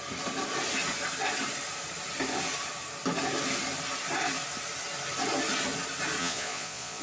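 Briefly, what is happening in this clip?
A steel ladle stirring paneer cubes and peas through masala in an aluminium pressure cooker, with scrapes and a few sharp clinks against the pot over a steady sizzle of frying.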